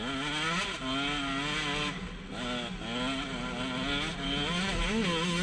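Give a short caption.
KTM 125 SX two-stroke single-cylinder motocross bike engine ridden hard, revs rising and falling repeatedly as the rider accelerates, shifts and rolls off.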